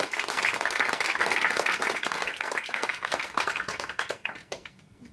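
A small group of people applauding, the claps thick at first, then thinning out and stopping about five seconds in.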